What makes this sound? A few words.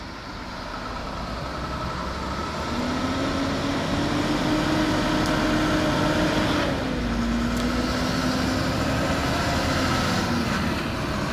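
semi truck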